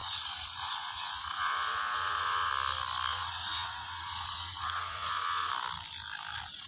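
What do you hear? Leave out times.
The small electric motor and gearbox of a wire-powered DIY toy tractor running steadily while it pushes soil with its blade. The whine shifts in pitch now and then as the blade takes the load.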